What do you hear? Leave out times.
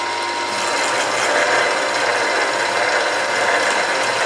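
Milling machine running with a freshly sharpened twist drill cutting into a metal plate.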